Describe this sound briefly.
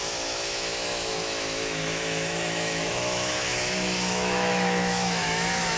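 Two-wheel-drive pulling truck's engine running flat out under full load as it drags a weight-transfer sled, its pitch holding high and wavering slightly, over a broad rushing noise.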